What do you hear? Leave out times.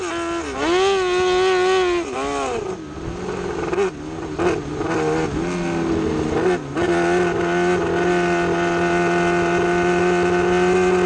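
600cc micro sprint car's motorcycle-derived engine, heard from the cockpit while lapping at speed.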